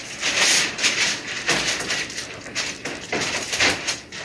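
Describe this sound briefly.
Irregular rustling and knocking from a framed fabric scrim being handled against a fabric backdrop, with a few sharper clicks from spring clamps being clipped onto its corners.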